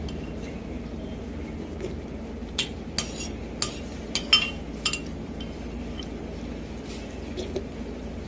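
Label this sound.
clinking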